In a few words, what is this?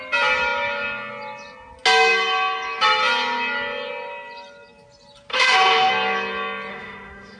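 church bell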